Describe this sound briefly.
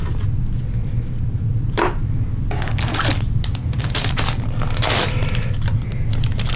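Foil booster-pack wrapper crinkling and being torn open, in a run of short bursts.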